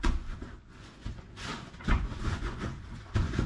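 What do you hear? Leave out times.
Wooden rolling pin pressing and rolling over a plastic bag of baked cake crumble on a countertop, crushing it into small crumbs.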